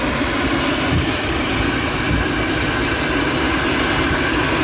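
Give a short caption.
Eurocopter EC135 medical rescue helicopter running on the ground with its main rotor turning: a steady turbine whine over rotor and engine noise.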